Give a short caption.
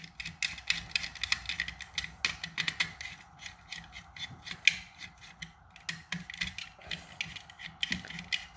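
Insulated screwdriver turning out the terminal screws of a power outlet.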